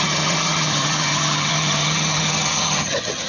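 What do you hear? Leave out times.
Diesel engine of a John Deere super farm pulling tractor running flat out through a full pull with the sled.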